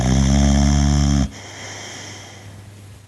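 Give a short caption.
Boxer dog snoring loudly in its sleep: three long snores.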